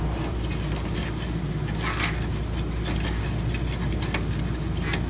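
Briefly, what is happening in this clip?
Scattered small clicks and rattles of a power-switch cable and its plastic connector being handled and fed down through a metal desktop computer case, over a steady low hum.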